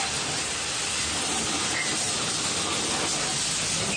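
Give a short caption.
Steady hissing spray.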